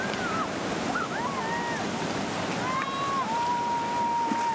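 Steady rushing of a whitewater river rapid, with voices of people in a raft calling out over it, one long drawn-out call near the end.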